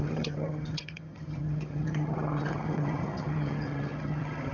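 Kitchen handling sounds: a few sharp clicks and knocks as things are picked up and set down on a stone countertop, the loudest about three seconds in, over a steady low hum.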